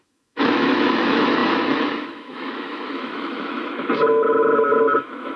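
Sony CRF-320 shortwave receiver's loudspeaker: it cuts out for a moment, then comes in with loud static as the shortwave dial is turned. About three and a half seconds in, steady tones sound over the static for about a second as a signal is tuned through. Live static like this is the sign that this tuning step of the receiver's front end is working.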